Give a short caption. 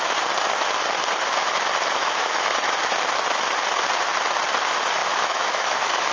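Heavy rain pouring onto open water: a dense, steady patter of drops that never lets up.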